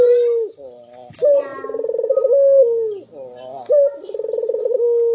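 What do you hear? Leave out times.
Collared dove (Indonesian 'puter') cooing over and over in its cage.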